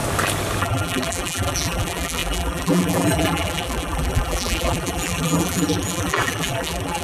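Scattered light clicks and knocks of a wooden spoon against a ceramic bowl as food is stirred, the sharpest click about two-thirds of the way through.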